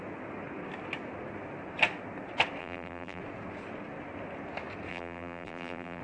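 Clicks and clacks of hard parts being handled inside an opened projector as its inner cover plate is lifted out, the loudest two sharp clacks about two seconds in, over a steady hiss.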